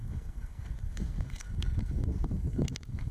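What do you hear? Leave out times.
Wind buffeting the microphone in irregular gusts, with footsteps on a path and a few faint bird chirps.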